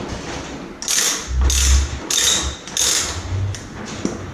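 Ratchet wrench cranked back and forth in four short rasping strokes, tightening the front axle nut of a Kawasaki KLX125 dirt bike, with a dull knock of the wheel under the second stroke.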